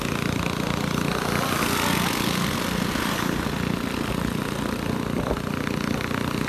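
Steady rumble of wind buffeting the microphone mixed with engine and road noise from riding a motorcycle, with cars passing close alongside. A brief louder low rumble comes near the end.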